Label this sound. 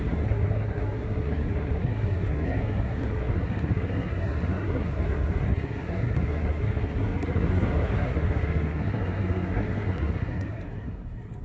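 ship engine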